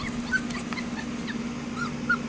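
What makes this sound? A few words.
puppy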